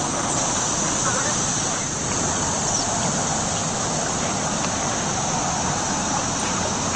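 Steady, high-pitched chorus of insects shrilling from the lakeshore vegetation, with a few faint clicks.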